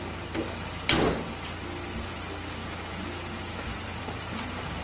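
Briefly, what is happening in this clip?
Mazdaspeed 3's turbocharged 2.3-litre four-cylinder idling steadily, part of Mazda's idle relearn after a new air filter.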